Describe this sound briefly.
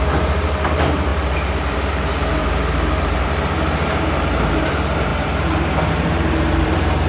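Crawler bulldozer working, its diesel engine running steadily with a high squeal from its steel tracks that comes and goes, and a few clanks.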